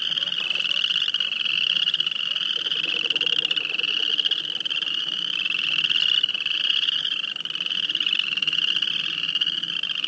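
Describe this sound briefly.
A chorus of many frogs calling together.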